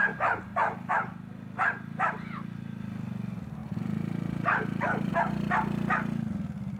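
A dog barking in three quick runs of short barks at a passing ATV, over the steady running of a Coolster 110 kids' four-wheeler engine. The engine grows louder about three and a half seconds in as the quad comes close.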